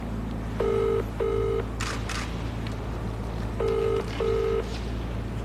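British double-ring ringback tone from a mobile phone on speaker: two double rings, each a pair of short burrs, about three seconds apart, while the call waits to be answered.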